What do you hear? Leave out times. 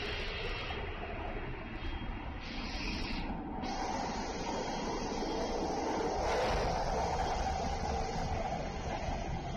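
Running noise of a Thunderbird limited express train heard from inside a passenger car.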